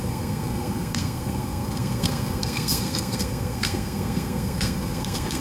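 Scattered small sharp clicks and scrapes of a bent paper-clip pin tool being worked into a plastic wiring-harness connector to release the terminal's locking pins, over steady low background noise.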